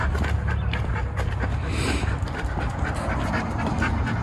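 A dog panting, several quick breaths a second.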